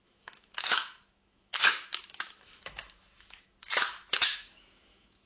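Four sharp metallic clacks from the action of a WE M4 gas blowback airsoft rifle, the last two close together: the freshly reassembled bolt carrier being worked by hand and snapping home.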